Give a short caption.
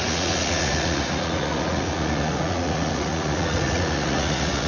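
Engine of a small tracked rice-hauling tractor, loaded with sacks of rice, running steadily as it drives across the harvested paddy.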